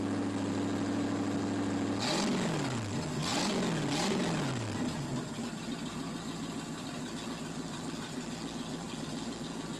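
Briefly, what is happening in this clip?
Boat's inboard/outboard sterndrive engine running on a garden-hose water supply, exhausting through the drive.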